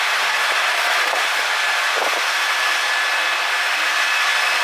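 Steady hiss with a faint high whine running through it, broken by two brief soft noises about one and two seconds in.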